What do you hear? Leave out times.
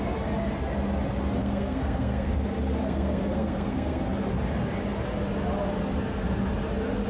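Boeing 737 MAX jet airliner with CFM LEAP-1B engines taxiing at low power: a steady rumble and hum from its engines.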